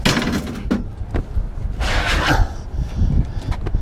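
Desktop computer tower cases being shifted and handled by hand, plastic and metal knocking together: a sharp knock just after the start, a few light clicks, then a scraping rush about two seconds in.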